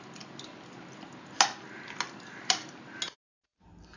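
Thick curd being added to a glass bowl of chopped cucumber, with four sharp clinks of a metal utensil against the glass over a steady low hiss. The sound cuts off suddenly near the end.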